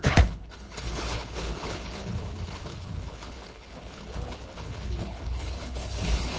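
Coarse khand sugar pouring in a steady stream from a plastic bag onto chopped dry fruits in a pot, a continuous granular hiss, after a short rustle of the plastic bag about half a second in.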